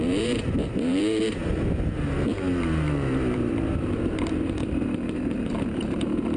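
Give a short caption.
Dirt bike engine revving up and dropping back again and again as the bike pulls away and is ridden along a dirt trail through the gears.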